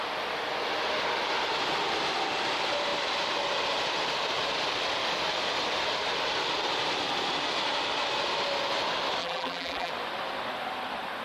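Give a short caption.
A train passing on an elevated viaduct.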